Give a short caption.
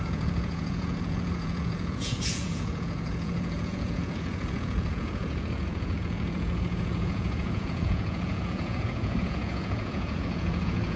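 2009 Peterbilt 335 dump truck's diesel engine running as the truck drives away and turns, its note stepping lower and the sound easing as it pulls off.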